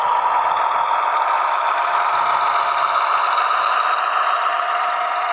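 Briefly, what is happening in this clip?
Simulated diesel engine sound from a Massoth sound decoder, played through the speaker of a G-gauge USA Trains diesel switcher as it runs.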